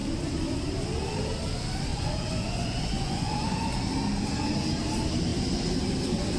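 Helsinki metro train's electric traction motors whining as it pulls away from the platform, over a steady low rumble. The whine rises in pitch over the first few seconds, then a lower whine starts climbing again near the end.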